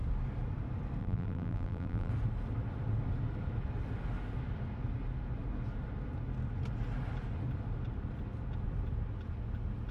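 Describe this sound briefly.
Car driving at steady speed, heard from inside the cabin: a steady, loud low rumble of engine and tyre road noise.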